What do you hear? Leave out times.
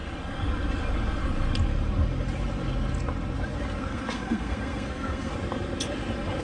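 Street traffic on a narrow market street: car and motorbike engines passing close by over a steady low rumble.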